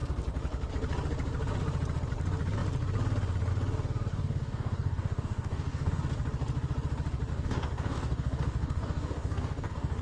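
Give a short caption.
Royal Enfield Classic 350's single-cylinder engine running steadily as the bike is ridden, a deep even exhaust beat with occasional light knocks and clatter.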